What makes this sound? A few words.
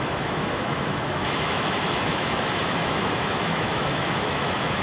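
waterfall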